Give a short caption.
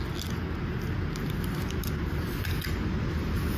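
Scattered light clicks and taps of a small die-cast model car, a Tomica Premium Lamborghini Diablo SV, being turned over in the fingers.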